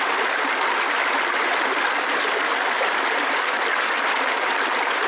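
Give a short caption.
Small woodland brook pouring steadily over a low rock ledge into a shallow pool: an even, unbroken splashing of running water.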